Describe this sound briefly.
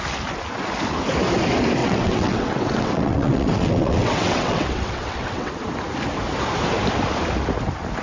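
Small sea waves breaking and washing up a sandy beach as foamy surf.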